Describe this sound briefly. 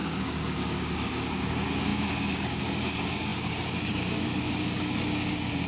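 Sonalika tractor's diesel engine running steadily under load as it drives a rear rotavator through a flooded paddy field, with churning mud and water.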